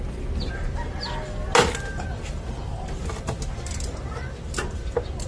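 One sharp metal clank about two seconds in, from a wrench at the motorcycle's engine oil drain plug. Faint bird calls and small clicks sound in the background.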